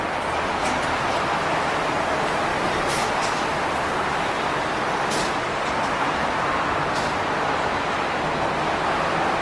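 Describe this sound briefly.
Steady city traffic noise, with cars passing on an elevated expressway and the streets below.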